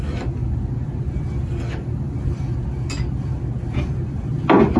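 Wooden boards handled and set down on a miter saw's table: a few light knocks, then a loud clack about three-quarters of the way in, over a steady low hum.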